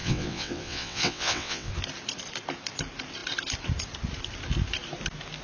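Irregular small clicks, taps and rustles of sticks and wire being handled and bound on a handmade stick-and-wire frame, with two sharper clicks a little past the middle.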